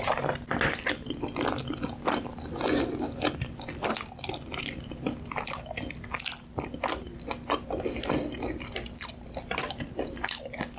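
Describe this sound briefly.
Close-miked chewing of a mouthful of sushi: wet mouth noises with many sharp, irregular clicks.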